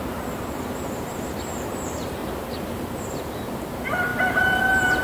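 A rooster crowing faintly: one long crow starting about three and a half seconds in, a short opening note then a long held note that sags slightly at the end. Small birds chirp faintly before it.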